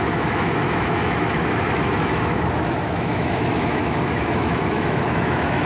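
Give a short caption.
Tractor-driven wheat thresher running steadily while threshing, its drum and fans together with the tractor's engine making a loud, constant mechanical noise.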